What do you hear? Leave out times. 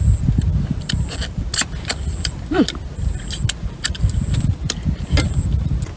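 Scattered light clicks and taps of hands handling ingredients over a bowl and wooden cutting board.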